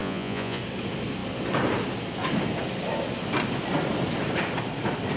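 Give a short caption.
Woodworking machinery running on a cabinet factory floor.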